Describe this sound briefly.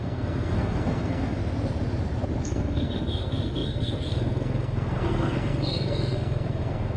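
Motorbike riding along a street: the steady low drone of the engine and road noise from the moving bike.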